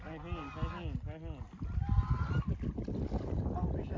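Distant shouting voices, then water splashing and sloshing as people wade through a muddy reservoir dragging a fishing net.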